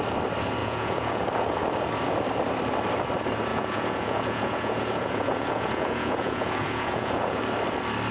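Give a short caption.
Outboard motor running steadily at speed on a small open motorboat, with wind buffeting the microphone and water rushing along the hull through choppy waves.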